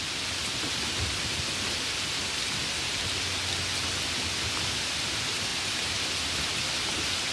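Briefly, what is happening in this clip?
Light rain falling steadily on a wet surface: an even hiss with the small taps of single drops scattered through it.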